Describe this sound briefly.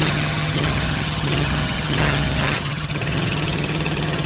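An engine running steadily with a fast, even pulsing. It cuts in suddenly and slowly grows fainter.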